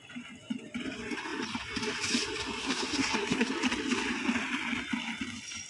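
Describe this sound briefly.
A rubber tyre dragged on a rope across a dirt ground, giving a rough, grainy scrape.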